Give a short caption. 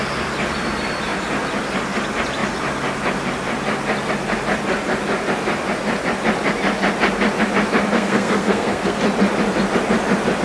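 Steam locomotive working under steam as it approaches.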